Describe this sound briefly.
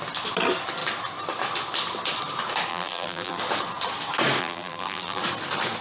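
Plastic fish-shipping bags crinkling and rustling as they are handled, in scattered small crackles and clicks.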